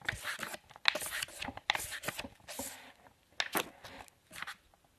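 Paper book page being flipped quickly back and forth, rustling and flapping with sharp crackles at an uneven pace.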